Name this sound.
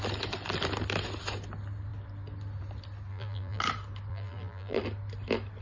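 paper bag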